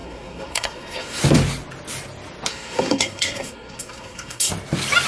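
Scattered light clinks and knocks of ceramic tableware and cutlery: a cup, plate, knife and fork. The loudest is a dull knock about one and a half seconds in.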